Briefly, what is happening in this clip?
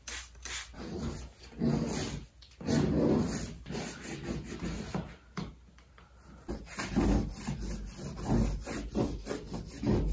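Paper strip being peeled and torn by hand off a wall, in uneven rasping bursts with short pauses between pulls.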